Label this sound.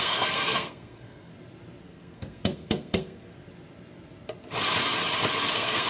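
coffee grinder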